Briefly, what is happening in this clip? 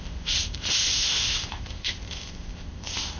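A sheet of paper being folded and creased by hand: faint, intermittent rustling and crinkling, with soft scrapes as fingers run along the folds.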